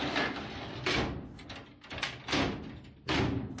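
Drawers of an old steel file cabinet sliding on their metal runners, one pushed shut and another pulled open, with a loud rumble and several sharp metal clunks and knocks.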